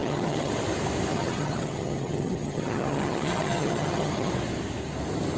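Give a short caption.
Small sea waves breaking and washing up a pebble beach.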